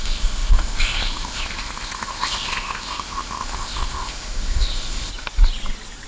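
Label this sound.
wildlife calls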